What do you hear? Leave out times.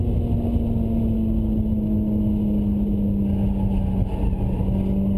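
Honda S2000's four-cylinder engine through a Mugen exhaust, heard from inside the cabin at speed.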